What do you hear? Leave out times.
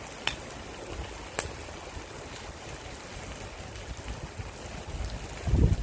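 Outdoor ambience.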